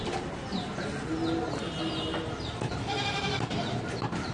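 Goat bleating in the background. Three sharp knocks in the second half, from a butcher's knife chopping goat meat on a wooden log block.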